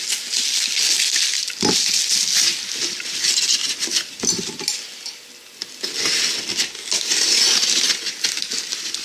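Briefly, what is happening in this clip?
Packaging crinkling and rustling as new disc brake parts are unwrapped from their boxes by hand, in irregular spells, with a few sharp knocks.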